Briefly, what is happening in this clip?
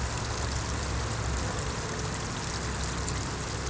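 Small garden-pond waterfall splashing steadily.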